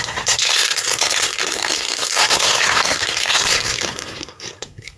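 O-Pee-Chee Platinum hockey card pack wrapper being torn open and crinkled: a dense crackle that lasts about four seconds, then thins to a few light clicks near the end.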